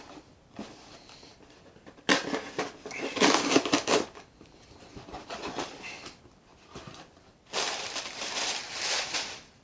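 A cardboard shipping box being opened: a knife slitting the packing tape, the flaps pulled back, and the plastic air-pillow packing crinkling as it is pulled out. This comes in several bursts of scraping and rustling, with the longest crinkle near the end.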